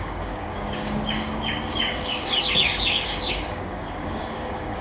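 A bird calling: a run of short, falling chirps that come quicker and louder about two and a half seconds in, then stop.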